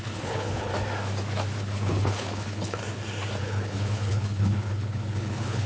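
A car windscreen-wiper motor turning a bicycle wheel that carries moving nativity figures, humming steadily, with a few light knocks scattered through. The mechanism is not yet running smoothly: something is catching somewhere.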